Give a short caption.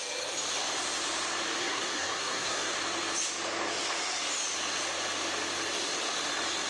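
Automatic board feeder with a vacuum suction-pad gripper running.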